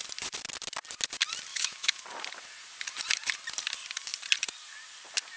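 Workshop handling noises: a string of short sharp clicks, taps and knocks as a freshly cut piece of plywood, a circular saw and a metal ruler are handled and set down on a cardboard box top.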